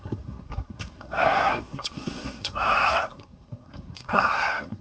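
A person eating spicy instant yakisoba noodles close to the microphone: wet chewing and small mouth clicks, with three long breathy mouth sounds about a second and a half apart.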